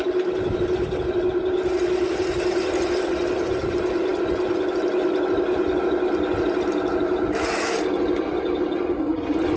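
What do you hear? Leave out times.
Henglong King Tiger RC model tank driving on concrete.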